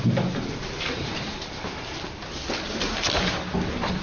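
Meeting-room background with a faint, brief voice near the start and one sharp knock or click about three seconds in.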